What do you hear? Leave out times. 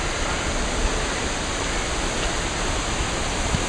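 Wind buffeting the microphone: a steady low rushing noise.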